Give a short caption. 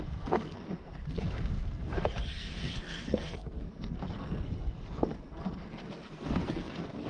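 Wind buffeting the jetski's camera microphone and small waves slapping against its hull as it drifts at sea, with scattered knocks.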